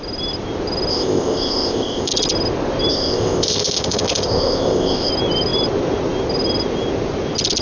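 Insects chirping: short high chirps repeating about twice a second over a low ambient hum that fades in at the start. Three louder bursts of fast pulsing insect trills break in, the longest about three and a half seconds in.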